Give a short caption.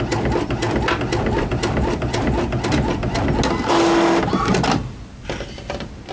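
Epson EcoTank ET-7700 inkjet printer printing a sheet of card stock: mechanical whirring and clicking of the print head and paper feed.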